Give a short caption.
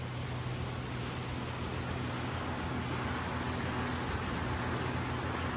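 Mercury outboard motor running steadily at speed, a low steady hum under the rush of wind and churning wake water.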